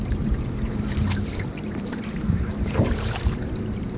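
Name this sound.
canoe paddle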